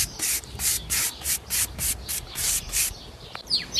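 A bristle paintbrush stroking oil onto the wooden slats of a teak garden bench: a quick, even run of swishing strokes, about three a second, that stops about three seconds in. A bird chirps near the end.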